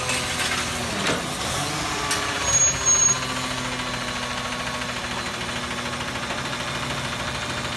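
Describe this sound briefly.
Front-loader garbage truck's diesel engine running.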